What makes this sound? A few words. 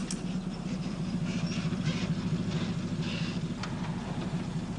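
car engine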